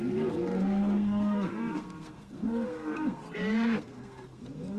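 Cattle mooing: several overlapping moos. The first is a long, steady call about a second in, followed by shorter calls that rise and fall in pitch.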